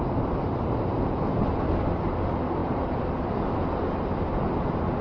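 Steady rush of wind over the microphone with the drone of a Honda Fireblade's inline-four engine underneath, at a constant level while the bike is ridden along.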